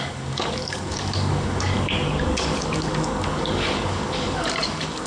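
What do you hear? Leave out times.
Water splashing and dripping as a soapy kitten is washed by hand in a plastic basin, with a few short kitten mews.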